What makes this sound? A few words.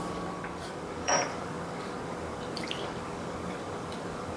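kitchen knife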